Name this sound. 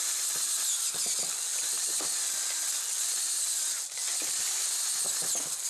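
cordless drill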